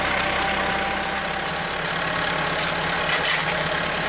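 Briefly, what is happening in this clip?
Backhoe loader's diesel engine running steadily under load, driving the hydraulic concrete mixer bucket.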